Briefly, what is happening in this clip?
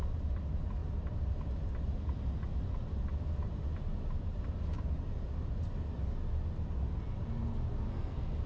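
Volvo FH 460 truck on the move: a steady low rumble of its 13-litre six-cylinder diesel engine together with road noise, holding an even level throughout.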